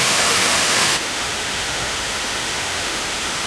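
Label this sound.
waterfall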